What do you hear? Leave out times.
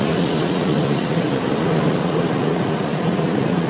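Car wash equipment running: a steady hum with a rushing noise over it.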